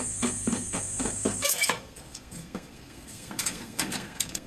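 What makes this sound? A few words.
stove parts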